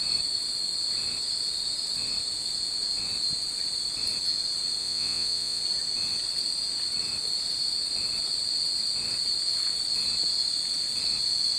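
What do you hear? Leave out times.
Hanging wind chimes ringing now and then in the breeze.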